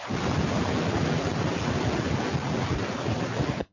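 Steady hiss of background noise picked up by a video-call participant's open microphone, cutting off suddenly just before the end.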